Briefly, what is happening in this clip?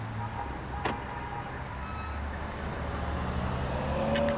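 Road traffic at an intersection: cars and trucks driving past.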